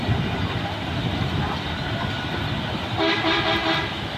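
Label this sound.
vehicle horn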